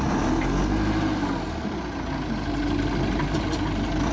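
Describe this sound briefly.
Backhoe loader's diesel engine running under load, its revs rising and falling again and again as the hydraulics work the bucket, with a few sharp knocks from the bucket and rubble.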